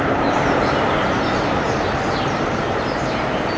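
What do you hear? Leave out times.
Steady outdoor background noise, a broad hum like distant traffic or wind.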